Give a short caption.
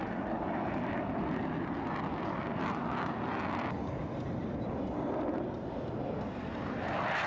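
Jet engine noise from USAF Thunderbirds F-16 Fighting Falcons flying overhead.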